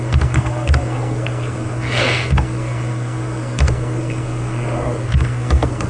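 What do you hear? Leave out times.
Typing on a computer keyboard.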